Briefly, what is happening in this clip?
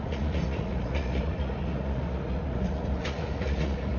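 Freight train of refrigerated boxcars rolling slowly away, with a steady rumble and scattered clicks and clanks from the wheels and couplers.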